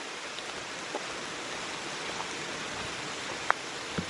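Steady rain falling, an even hiss with a few sharp taps scattered through it, two of them near the end.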